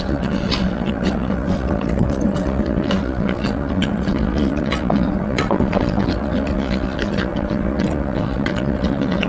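A person chewing food with small, crisp crunching clicks scattered throughout, and a slightly louder knock about two seconds in and again around five and a half seconds in. A faint steady hum runs underneath.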